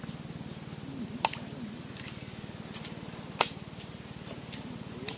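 Shimano Metanium XG baitcasting reel cranked to retrieve a lure: a faint steady whir with several sharp clicks.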